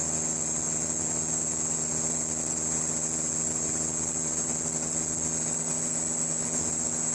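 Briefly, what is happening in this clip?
Van's RV-7 light aircraft's piston engine and propeller droning steadily in flight, heard inside the cockpit, with a steady high-pitched whine above the drone.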